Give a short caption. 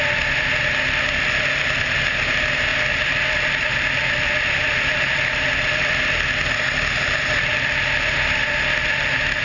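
Helicopter turbine and rotor running steadily in flight, heard from on board, with steady whining tones.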